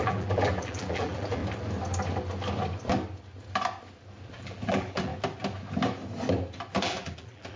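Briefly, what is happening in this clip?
Kitchen tap running into the sink as vegetables are rinsed, with many clicks and knocks of plastic produce baskets and lids being handled.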